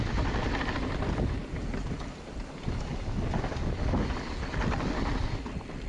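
Wind buffeting an action camera's microphone while riding a mountain e-bike, a steady rush with heavy low rumble and scattered short knocks.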